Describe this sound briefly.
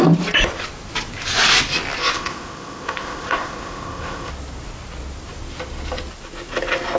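Hand work on wood: scattered sharp knocks and light taps.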